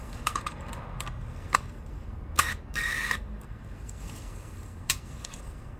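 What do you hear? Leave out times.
Scattered sharp clicks, taps and clatters of metal parts and tools being handled as a hard drive in its caddy is taken out of an all-in-one PC's metal chassis.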